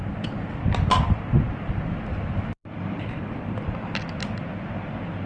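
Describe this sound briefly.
Steady fan-like background noise, with a few light clinks.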